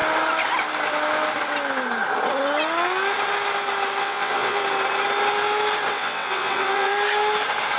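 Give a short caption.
Car engine heard from inside the cabin over steady road and wind noise.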